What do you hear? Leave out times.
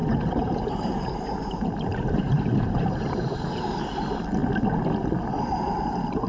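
Muffled underwater noise heard through a diving camera's housing: a steady low wash of water sound.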